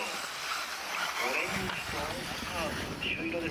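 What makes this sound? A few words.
announcer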